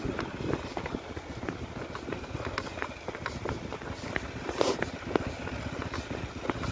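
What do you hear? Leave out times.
Motorcycle engines running at low speed on a rocky dirt trail, a low rumble with stones crunching and clicking under the tyres.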